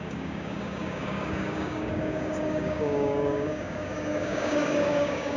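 Lorry running on the road, heard from inside the cab: steady engine and road noise with drawn-out whining tones, and a short steady tone about two and a half seconds in.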